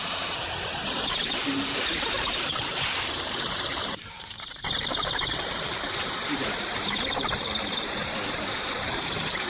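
A steady rushing hiss with a slight dip about four seconds in.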